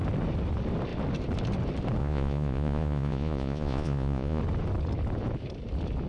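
Wind buffeting an action camera's microphone during a fast mountain bike descent, with the tyres rolling over dirt and rock and scattered rattles and knocks from the bike. The rumble eases briefly about five seconds in.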